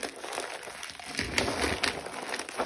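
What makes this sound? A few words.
cornstarch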